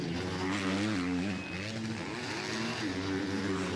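Motocross motorcycle engines revving hard, their pitch rising and falling again and again with the throttle as the bikes race over the jumps.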